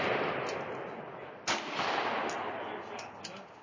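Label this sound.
pistol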